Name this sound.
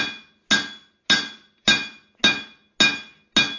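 blacksmith hammering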